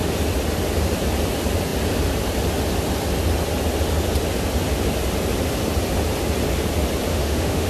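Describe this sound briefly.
Steady, even rush of fast-flowing river water over rocks, with a deep low rumble underneath.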